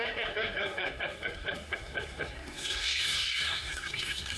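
Someone laughing in quick even pulses, then hot oil in an electric deep fryer sizzling in a burst about two and a half seconds in as battered food is lowered into it by hand.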